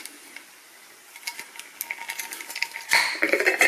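The metal lid of a vacuum-sealed glass jar being handled and unscrewed: faint ticks, then a sharp click about three seconds in, followed by a quick run of clicks and rattles of the lid against the glass.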